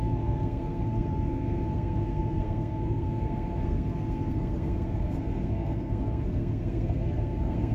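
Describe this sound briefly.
Steady running noise of a car driving along a paved road: low engine and tyre rumble with a thin, steady high whine over it.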